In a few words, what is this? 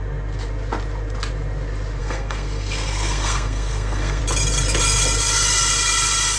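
rice pouring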